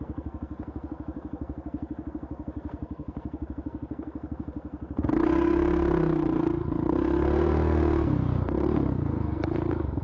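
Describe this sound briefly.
Trail motorcycle engine idling with a steady pulse.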